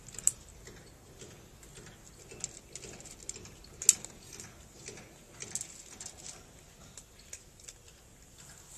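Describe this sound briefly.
A cat crunching dry kibble.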